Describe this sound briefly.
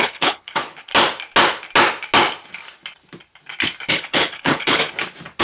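Wooden mallet striking half-inch wooden dowel hinge pins, driving them into the knuckles of hardwood hinges.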